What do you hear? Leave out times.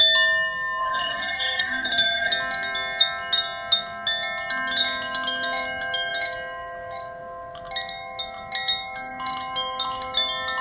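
Chimes ringing.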